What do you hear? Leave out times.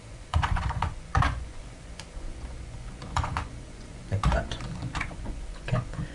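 Typing on a computer keyboard.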